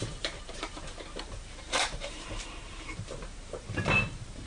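Light ticks and clicks of kitchen handling, with a sharp click about two seconds in and a louder clink about four seconds in.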